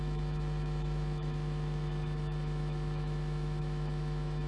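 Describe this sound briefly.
Steady electrical mains hum: a low buzz with many higher overtones, unchanging, with no engine or crowd sound audible.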